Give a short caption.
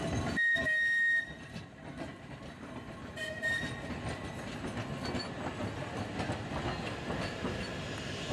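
A Manx Electric Railway tramcar and its open trailer rolling slowly past, wheels clattering on the rails.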